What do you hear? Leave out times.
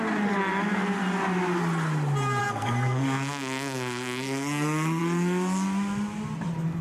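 Rally car engines revving hard through a tight bend.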